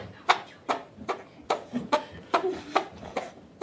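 A child's armpit farts, made by pumping his arm against a hand cupped in the armpit: a steady run of about ten short pops, two or three a second.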